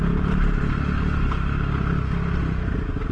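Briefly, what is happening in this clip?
Quad bike (ATV) engine running on a rough dirt trail.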